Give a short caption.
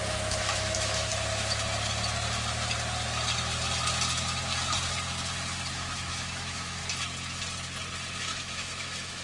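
Tractor engine running steadily while it pulls a rotary hay tedder through cut grass.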